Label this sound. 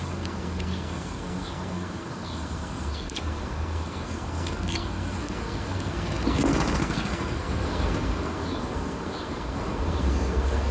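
bird wings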